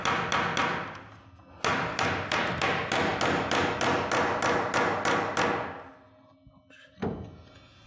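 Hammer driving nails to tack a wooden rafter to the ridge board: a short run of sharp strikes, a pause of about a second, then a longer run of about fourteen strikes at about four a second. One single knock comes near the end.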